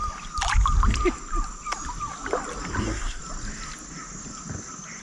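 Kayak paddling: the paddle dips and knocks against the hull with small splashes and water sloshing for the first few seconds, then it goes quiet. Under it, a faint steady high whine of insects.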